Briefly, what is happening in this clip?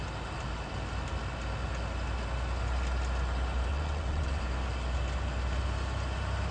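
Steady motor-vehicle noise heard from inside a car.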